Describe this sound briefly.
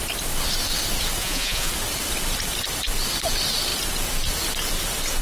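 A person chewing raw carrot.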